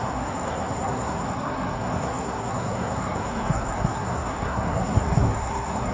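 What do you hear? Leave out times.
Night insects trilling: a fast, even, high-pitched pulsing that keeps on over a steady outdoor hiss.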